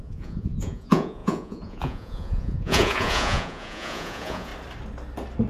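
Wet fish being handled and laid down on wooden planks: a few sharp knocks and slaps about a second in, a longer rustle about halfway through, and one more knock near the end, over a steady low rumble.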